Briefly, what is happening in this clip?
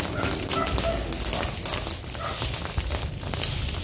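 A pile of dry garden debris burning in the open, crackling and popping steadily.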